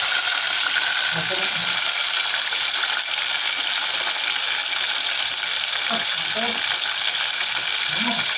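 Chicken frying in hot oil with a bundle of lemongrass in an aluminium pot on a gas burner: a steady sizzle.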